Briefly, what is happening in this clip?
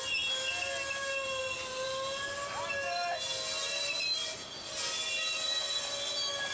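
Wheels of a coal train's open-top gondola cars squealing on the rail as the cars roll past: several steady high-pitched squeals that waver slightly in pitch, over the rumble of the cars.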